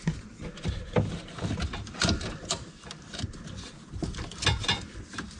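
Plastic wiring-harness connectors and clips clicking and rattling as they are unclipped by hand, with rustling of the wires. A handful of sharp clicks stand out, two of them close together about four and a half seconds in.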